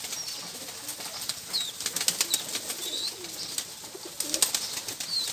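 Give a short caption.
A crowded flock of fighter pigeons feeding, with continual overlapping cooing, repeated short high chirps, wing flaps and scattered sharp clicks.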